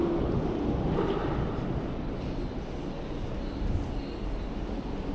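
Downtown street noise: a steady, fairly loud low rumble of passing traffic.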